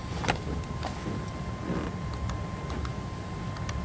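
Meeting-room background noise: a steady low rumble with a thin steady tone from the sound system, and a few scattered clicks and knocks, one sharper click about half a second in.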